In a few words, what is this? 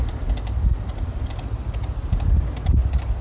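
dog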